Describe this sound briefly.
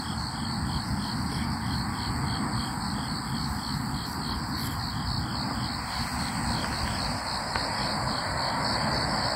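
Insects chirping in the grass: a steady high trill.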